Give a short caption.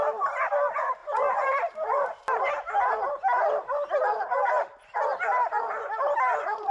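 A pack of bear hounds baying treed, many dogs barking and bawling over one another without a break: the sound that tells hunters the hounds have a black bear up a tree.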